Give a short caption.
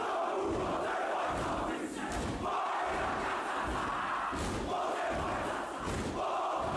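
Haka performed by a large group of schoolboys: many male voices shout the chant together in short phrases, over rhythmic thumps of stamping and slapping.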